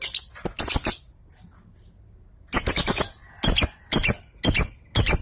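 Caged lovebirds chattering with shrill, squeaky chirps: a few calls about half a second in, then a steady run of about two a second from about halfway.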